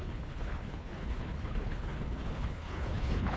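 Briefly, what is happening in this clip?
Wind buffeting the camera microphone and tyres rolling over a dirt and rock trail as a downhill mountain bike descends at speed.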